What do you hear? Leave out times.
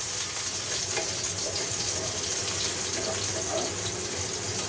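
Garlic frying in hot oil in a stainless steel wok.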